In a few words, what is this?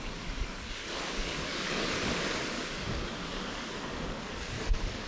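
sea waves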